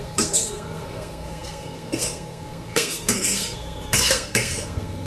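Short, breathy noises from two people eating spicy noodles, about seven in all, over a low steady hum.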